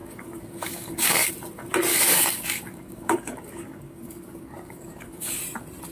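Fish roe simmering in a pot of boiling water while a metal utensil turns it: soft bubbling with two brief wet sloshes about one and two seconds in, and a single sharp tap of the utensil against the pot about three seconds in.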